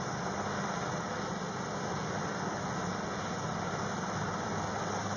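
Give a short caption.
Sikorsky S-61N helicopter running steadily, its twin turboshaft engines and rotors making a constant noise with a thin high turbine whine over it.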